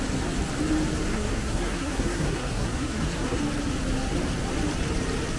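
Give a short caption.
Shopping mall ambience: a steady wash of indistinct background noise with faint, distant voices.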